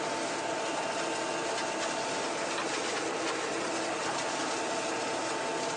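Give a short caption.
Massey Ferguson 2220 tractor heard from inside the cab, engine running steadily under load while its rear mower cuts tall weeds, with a dense mechanical clatter and a steady high whine.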